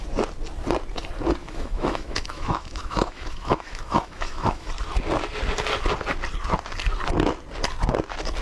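Close-miked crunching of shaved ice being chewed, a steady run of crisp crunches about two or three a second, mixed with a metal spoon scraping and scooping through the matcha-topped shaved ice.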